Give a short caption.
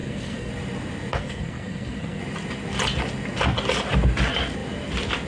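Hand potato masher working boiled potatoes in a plastic bowl on a wooden board: irregular dull knocks and thumps as the masher presses down through the potato and strikes the bowl, with soft squishing between.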